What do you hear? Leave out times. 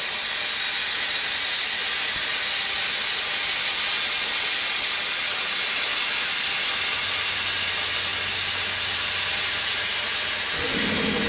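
CNC plasma cutting torch cutting steel plate with a loud, steady hiss.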